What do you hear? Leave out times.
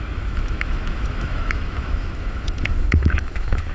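Snowboard sliding and scraping over packed snow, heard through an action camera's microphone with wind buffeting it, and sharp knocks as the board and camera jolt over bumps.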